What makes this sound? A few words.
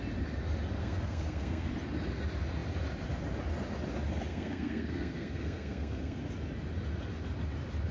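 freight train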